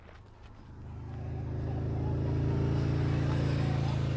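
Motorcycle engine approaching along the road, growing louder over the first couple of seconds and then holding a steady note.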